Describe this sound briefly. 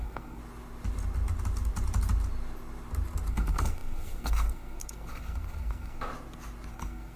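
Typing on a computer keyboard: irregular keystroke clicks in short runs, over a low steady electrical hum.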